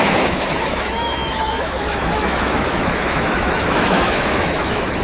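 Sea waves breaking and washing up onto a sandy beach, a steady rushing hiss.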